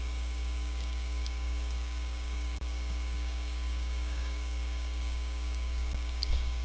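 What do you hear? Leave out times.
Steady low electrical mains hum from the recording chain.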